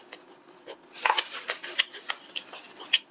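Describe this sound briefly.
Close-miked crunching and chewing of a breaded fried chicken cutlet, with crisp crackles from the coating, mixed with the crinkling of thin disposable plastic gloves.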